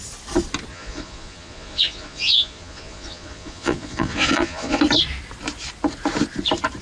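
Small birds chirping on and off, over scattered light clicks and knocks from hand tools working at the tailgate's gas-strut ball mount. The loudest knock comes about four and a half seconds in.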